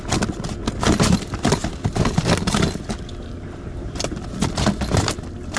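Close handling noise: a quick, irregular run of clicks, taps and scrapes as fishing tackle and a worm bait container are handled.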